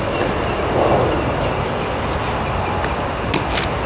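Plastic water dish knocking against the ground as a West Highland white terrier carries and drags it through grass, with one sharp knock about three and a half seconds in over steady outdoor background noise.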